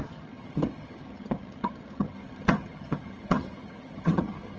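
Wooden stirring stick knocking against the inside of a plastic bucket while scraping out a thick sulfonic acid and texapon mixture: a series of sharp, irregular knocks, about two a second.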